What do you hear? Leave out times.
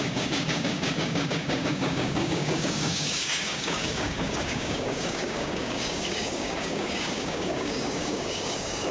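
South African Railways Class 19D steam locomotive passing close by at speed, with a fast, even exhaust beat. It is loudest.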